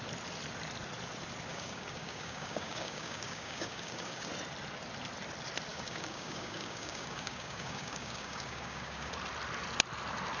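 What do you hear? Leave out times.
Hot cooking oil sizzling in a wok over a wood fire.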